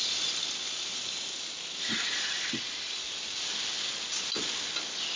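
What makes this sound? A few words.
steak sizzling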